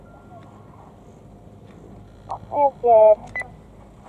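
A person shouting two short, loud calls about two and a half seconds in, followed by a brief high beep.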